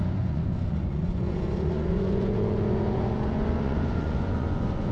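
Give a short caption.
Ducati Diavel motorcycle engine running under way, its note rising and falling again and again with the throttle.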